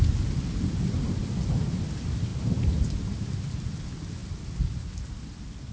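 Thunder rumbling deep and low over steady rain, slowly fading out.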